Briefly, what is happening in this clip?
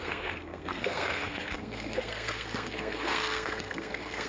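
People wading through shallow swamp water in boots.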